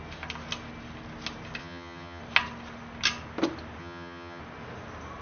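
A few faint, scattered clicks and taps as a car's oil drain plug is spun out by hand and pulled free of the oil pan, the sharpest about two and a half seconds in, followed shortly by a duller knock.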